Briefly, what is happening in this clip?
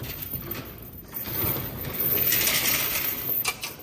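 Roll-up garage door being hand-raised by its chain hoist.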